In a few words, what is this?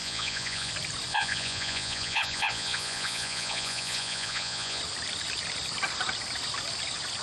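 American coot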